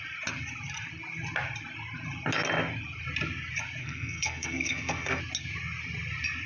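Metal clinking and scraping as old rusty tin snips are taken apart by hand: the pivot nut is turned off and the two halves are worked loose. Scattered clicks, a louder scrape about two and a half seconds in, and a quick run of clicks around five seconds.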